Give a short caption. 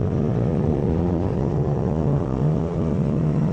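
Racing mini bike's small engine running hard, its pitch rising and falling again and again as it accelerates and backs off through corners.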